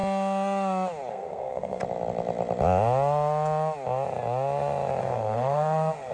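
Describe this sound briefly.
Two-stroke chainsaw felling a large conifer: idling.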